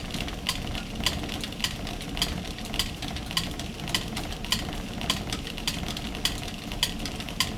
Uffculme, Devon, UK - Spinning machinery at Coldharbour Mill
This is the sound of some of the spinning machinery working at Coldharbour Mill, where hand-knitting yarns are still produced today.